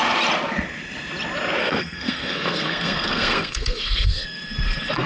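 Traxxas TRX4 1/10-scale RC crawler's electric motor and gearbox whining as it climbs, its tyres scrabbling on dry dirt and loose stones, with a few sharp clicks about three and a half seconds in.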